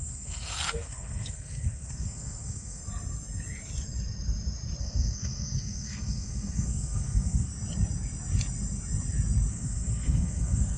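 Insects trilling in a steady high-pitched chorus, several tones held together, over a low rumble, with a few faint clicks.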